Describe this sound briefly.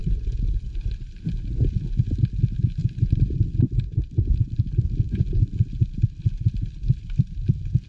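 Underwater ambience picked up by a camera in a waterproof housing: a muffled, low rumble of moving water with a dense, irregular crackle of clicks throughout.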